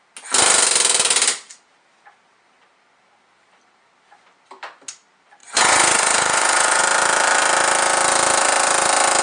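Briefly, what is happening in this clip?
Pneumatic air hammer rapidly hammering the edge flange of a thin 0.025-inch aluminium wing rib down over a clamped form block. It runs in bursts.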